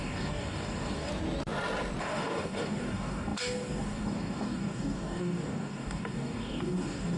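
A spoon clinking once, sharply, against a glass bowl of raita, after a short spell of scraping and handling noise.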